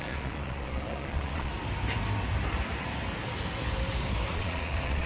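Low, fluctuating rumble of wind buffeting the microphone, mixed with the hum of street traffic, which drops away abruptly about five seconds in.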